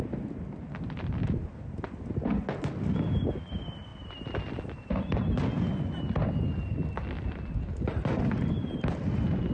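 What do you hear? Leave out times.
Fireworks display: a continuous run of sharp bangs from bursting shells over a low rumble, with high whistles gliding down in pitch several times.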